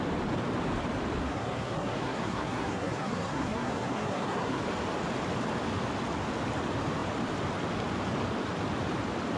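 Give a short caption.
Fast mountain creek rushing steadily over rocks and small rapids.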